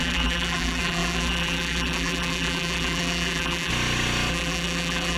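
The engine of a hydraulic log splitter running steadily.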